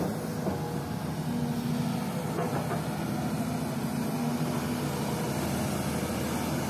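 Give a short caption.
SDLG E6210F crawler excavator's diesel engine running steadily under hydraulic load as it digs soil, with sharp clanks now and then from the bucket and boom.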